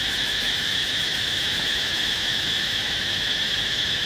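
Steady, high-pitched drone of a forest insect chorus, continuous and unchanging.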